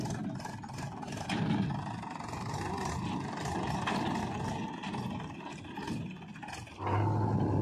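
Diesel engines of a Mahindra 475 DI tractor and a JCB 3DX backhoe loader running, with scraping and clattering from the earthmoving. About seven seconds in it turns louder, with a steady low engine hum.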